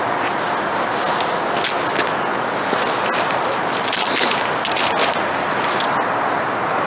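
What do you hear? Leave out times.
Footsteps crunching on dry fallen leaves.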